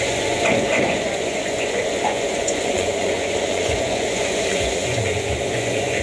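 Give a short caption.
Oil frying in a large wok over a gas burner: a steady bubbling sizzle.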